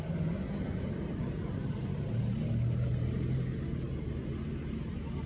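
A motor vehicle engine running nearby with a steady low hum, growing louder about two and a half seconds in and then easing off.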